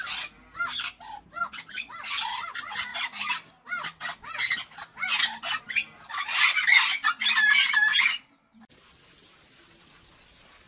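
Several birds chirping and calling in quick, overlapping runs of high notes. The calling cuts off suddenly about eight and a half seconds in, leaving faint steady background noise.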